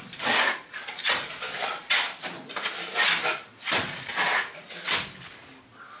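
A plasterer's trowel scraping and knocking in a metal pan of cement mortar, about a stroke a second, as mortar is scooped up for the wall. The strokes trail off near the end.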